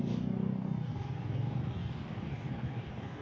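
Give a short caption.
Motorcycle and car traffic heard from a moving motorcycle: a steady mix of engine and road noise.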